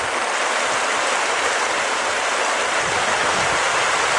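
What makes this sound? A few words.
river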